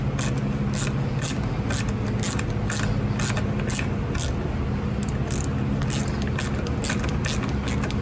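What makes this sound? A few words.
ratchet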